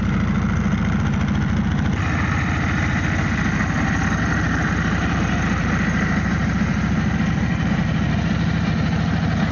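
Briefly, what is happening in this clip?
Harley-Davidson CVO Road Glide ST's 121 cubic inch Milwaukee-Eight V-twin idling steadily on its kickstand.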